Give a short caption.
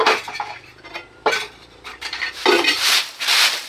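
A straw broom sweeping wood chips and shavings across a concrete floor: a run of separate swishing strokes, later coming faster and closer together.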